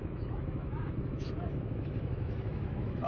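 Street traffic with a steady low engine rumble and faint voices in the background; a person speaks loudly close by near the end.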